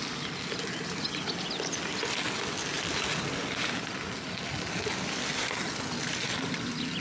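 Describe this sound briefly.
Tandem bicycle tyres crackling along a gravel path.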